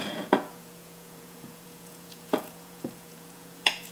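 Knife and fork cutting through a stack of pancakes on a plate: a brief scrape ending in a sharp click of metal on the plate, then three lighter clicks later on. A faint steady hum runs underneath.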